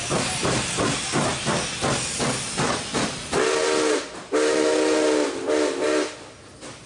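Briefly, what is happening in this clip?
Nickel Plate Road 765, a 2-8-4 Berkshire steam locomotive, passing close at speed with a quick, steady beat of exhaust chuffs and hissing steam.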